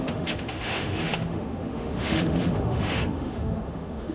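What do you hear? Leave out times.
A FixTool manual rail tile cutter being worked on porcelain stoneware tile: scraping, clicks and knocks over a low steady rumble.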